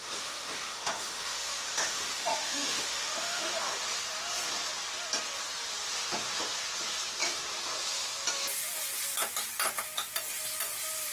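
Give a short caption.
Spice paste and fried rice sizzling in hot oil in a metal karahi while a spatula stirs and scrapes, with sharp knocks now and then as it strikes the pan. This is the masala being sautéed (koshano).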